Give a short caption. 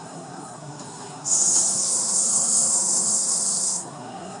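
Blow pen, a mouth-blown airbrush marker, spraying ink in two long hissing puffs of breath.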